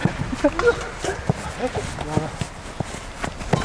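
Soccer balls being kicked on volleys and bouncing on artificial turf: a series of sharp thuds, the loudest near the end, with quiet voices in between.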